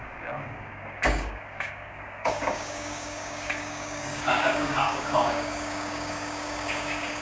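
A small 24 V, 48 rpm DC gear motor running with a steady thin whine and hiss, starting about two seconds in after a few clicks. It is preceded by a loud knock at the very start, and faint voices come through in the background.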